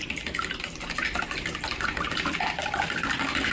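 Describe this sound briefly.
Hand whisk beating yoghurt, egg and flour in a glass bowl.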